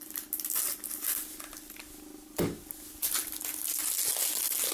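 Plastic shrink-wrap film being slit with a knife and peeled off a CD jewel case, crinkling, sparse at first and growing dense in the last two seconds. A sharp click sounds about two and a half seconds in.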